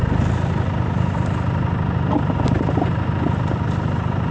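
Land Rover Discovery engine running steadily at low revs as the 4x4 crawls slowly over rough off-road ground. A brief click and a few short knocks come about halfway through.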